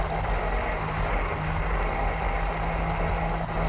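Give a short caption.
Mini jet boat's engine running at a steady speed underway, with water rushing past the hull.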